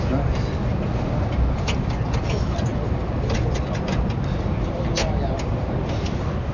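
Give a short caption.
Wind rumbling steadily on the microphone in an open field, with faint voices in the background and a few sharp clicks.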